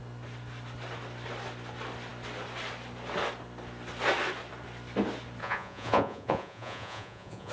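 Scrapes and knocks of objects being handled, several short sharp ones about halfway through and after, over a steady low hum.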